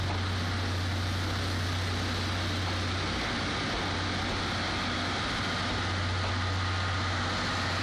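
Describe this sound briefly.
Passenger coaches of a steam-hauled train rolling past at low speed, with a steady rushing rumble of wheels on rails and a constant low hum underneath.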